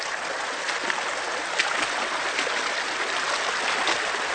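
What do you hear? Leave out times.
Shallow creek running over rocks in a steady rush.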